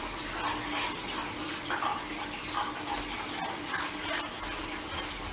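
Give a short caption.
A bathroom washbasin being washed and scrubbed by hand: water sloshing and cloth strokes against the basin in a steady, irregular run, with a faint steady hum underneath.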